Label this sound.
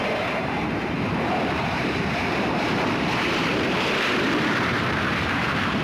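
jet engine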